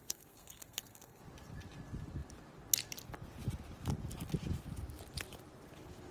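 Silicone mold being flexed and pressed by fingers to release cured resin pieces: scattered sharp clicks and crackles as the resin pulls away from the silicone, with a low rubbing handling noise strongest in the middle.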